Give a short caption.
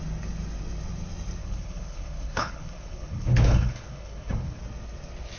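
Wooden spatula stirring rice and lentils in an aluminium pressure cooker, scraping against the pot over a faint sizzle.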